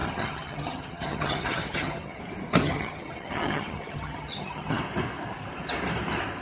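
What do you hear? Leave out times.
Riverside ambience.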